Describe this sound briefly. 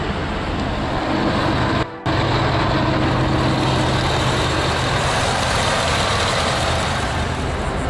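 Roush-supercharged 5.0 Coyote V8 of a Ford F-150 idling with a steady low hum.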